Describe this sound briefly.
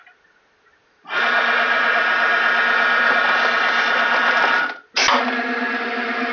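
ProLIGHT benchtop CNC mill's axis drives moving the machine for an automatic tool change.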